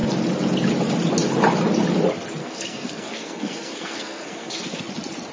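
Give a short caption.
Water from a hose pouring and splashing into a washing machine's wash tub full of clothes, filling it for a rinse.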